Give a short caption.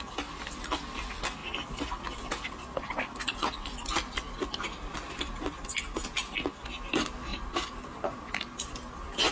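Close-miked chewing and biting of sauced seafood, with many small irregular clicks and lip smacks throughout, over a steady low hum.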